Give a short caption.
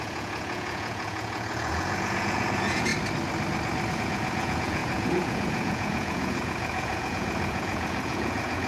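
Diesel engine of a dump truck converted to run on rails, running steadily as the truck moves along the railway track.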